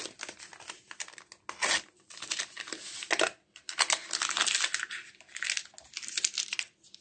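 A small paper sachet of vanilla sugar being torn open and crinkled by hand: a run of crackling rustles and tearing noises with short pauses between them.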